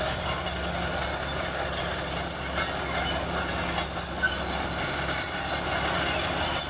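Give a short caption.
Shantui SD22 crawler bulldozer at work: its steel tracks squeal and clank steadily over the diesel engine running as it pushes dirt and travels back and forth.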